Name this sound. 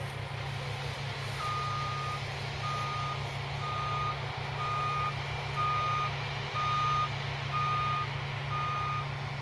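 combine harvester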